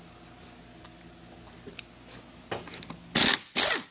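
Cordless impact wrench fired in two short bursts near the end, backing a transmission cooler line fitting out of an old radiator's plastic tank.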